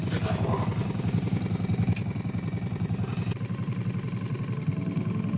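Small outboard motor on an inflatable boat running steadily with a fast, even low chug, pushing the boat at trolling pace.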